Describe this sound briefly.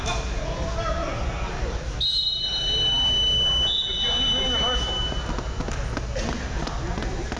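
Voices chattering in a large gym hall around a wrestling mat.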